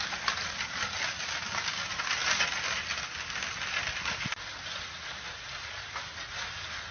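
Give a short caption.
Horse-drawn carriage rolling over a gravel drive.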